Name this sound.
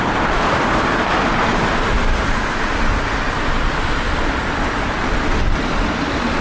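siren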